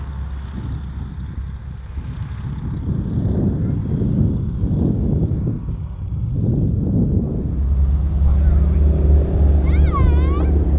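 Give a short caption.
Single-engine piston aircraft with a radial engine (de Havilland Canada DHC-2 Beaver) on its takeoff run, the engine building to full power.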